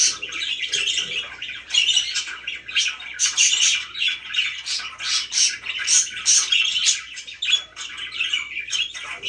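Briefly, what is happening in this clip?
Several pet budgerigars chattering without a break: a dense run of short, high chirps and squawks.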